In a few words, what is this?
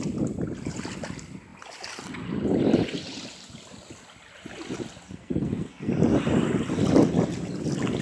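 wind noise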